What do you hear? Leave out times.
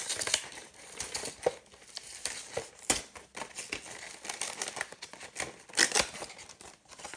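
Cardboard collection box being handled and opened by hand: rustling, scraping and sharp clicks of cardboard and a clear plastic insert tray.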